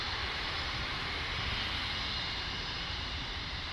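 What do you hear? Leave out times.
Distant passenger airliner's engines running on the runway.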